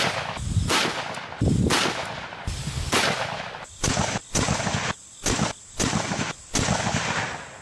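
A series of sharp rifle shots from a cut-down, freshly recrowned H&R Handi-Rifle being test-fired for accuracy, the cracks coming roughly every half second to second. Gusting wind rumbles on the microphone between the early shots.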